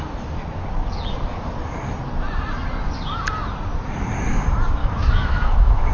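Birds calling: a series of short, wavering calls starting about two and a half seconds in, over a low, steady rumble.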